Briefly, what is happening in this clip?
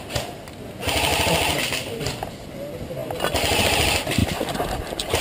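Airsoft guns firing at a distance: irregular runs of light clicking pops.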